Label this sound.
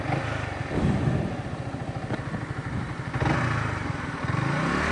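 motorcycle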